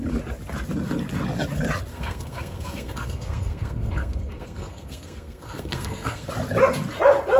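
Jindo dogs playing, their paws scuffling over dry leaves and dirt, with two or three short, loud dog vocalisations about six and a half seconds in.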